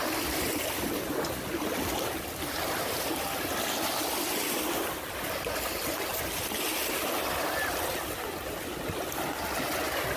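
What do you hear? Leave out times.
Small waves of the Adriatic Sea lapping and washing up on a sandy shore.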